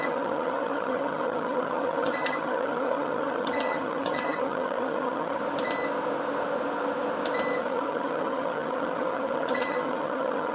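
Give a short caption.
Steady electrical hum of an MPP LV5048 off-grid inverter running under heavy load.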